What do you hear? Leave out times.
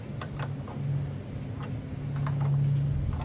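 Light, irregular metallic clicks and ticks of a wrench working a nut on a motorcycle's rear brake master cylinder.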